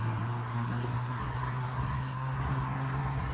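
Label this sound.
engine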